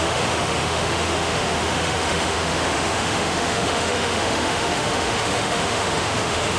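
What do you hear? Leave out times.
Cabin noise inside a Cessna 150 in level flight: the steady drone of its Continental O-200 four-cylinder engine and propeller under a constant rush of airflow.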